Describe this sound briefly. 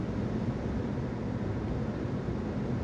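Steady road and tyre noise heard inside the cabin of a moving car at highway speed, a low, even rumble with no breaks.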